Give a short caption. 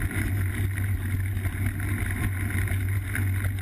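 Riding noise picked up by a GoPro mounted on a cyclocross bike rolling over a dirt forest singletrack: a steady low rumble of wind buffeting and tyre and frame vibration, with scattered knocks and rattles from bumps in the trail.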